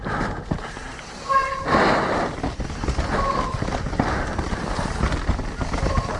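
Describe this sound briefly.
Mountain bike ridden over a rough trail: a continuous rattle and rumble of tyres, chain and frame, with wind on the microphone. Short high squeals come several times, and a few sharp knocks.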